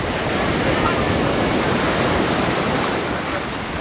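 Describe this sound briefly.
Steady rush of surf from a rough sea, with wind rumbling on the microphone.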